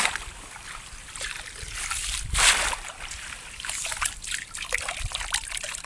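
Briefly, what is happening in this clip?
Muddy pond water sloshing and splashing as a long-handled scoop net is swept through it.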